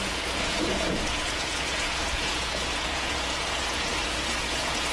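Steady crackling sizzle of food cooking on a stovetop.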